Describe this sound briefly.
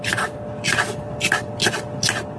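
Kitchen knife slicing a firm banana pepper into rings on a wooden cutting board.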